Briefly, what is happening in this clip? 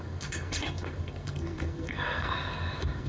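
Close-miked eating of keong macan (spotted babylon sea snails) in balado sauce: wet sucking and slurping of the meat and sauce from shells and fingers, with many sharp clicks of shells and a metal spoon against the glass bowl. A steady low hum runs underneath.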